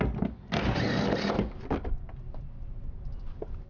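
Cordless power driver with a socket running in a loud burst about a second in, backing out one of the 13 mm bolts that hold the tailgate's spare-tire bracket, followed by shorter, choppier runs and rattles.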